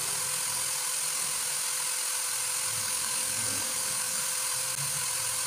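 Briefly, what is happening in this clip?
Electric hand drill running at a steady speed, spinning a foam fishing float clamped on a rod in its chuck, with a faint, steady whine.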